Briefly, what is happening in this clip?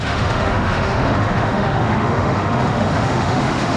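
Arrow mine-train roller coaster train running along its track through an enclosed rock cavern: a loud, steady rumble and roar of wheels on rails.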